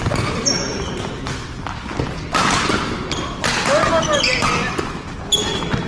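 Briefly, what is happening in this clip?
Badminton rally in a large hall.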